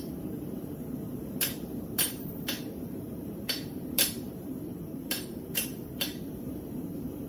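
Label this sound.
anvil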